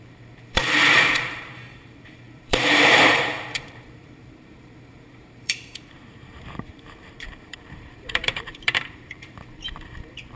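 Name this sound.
handgun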